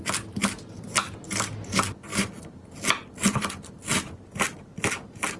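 Kitchen knife slicing and mincing fresh ginger root on a wooden cutting board: about a dozen strokes, roughly two a second, stopping near the end.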